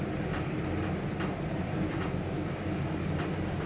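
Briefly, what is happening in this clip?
1975 KONE inclined traction elevator running, heard from inside the cab: a steady low rumble with faint, irregular clicks.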